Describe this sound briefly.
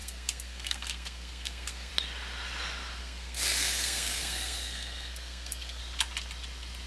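Computer keyboard and mouse clicks in scattered light taps, with a few sharper clicks.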